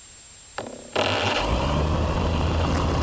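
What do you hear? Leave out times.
A motor running close by.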